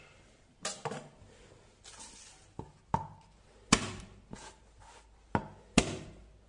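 A kitchen knife knocking on a chopping board, about six sharp, irregular knocks, as garlic cloves are crushed under the blade.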